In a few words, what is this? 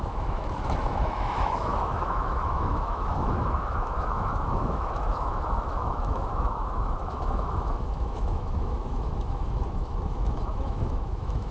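wind noise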